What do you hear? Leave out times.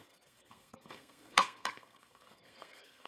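Scattered hard plastic clicks, taps and scraping as the clipped-in end cap of a Shark WandVac power nozzle's brushroll is prised off with a tool.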